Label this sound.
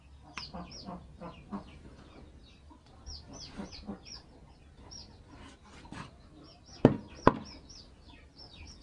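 cleaver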